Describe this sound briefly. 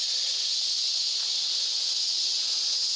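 A chorus of cicadas droning steadily, a continuous high-pitched hiss with no break.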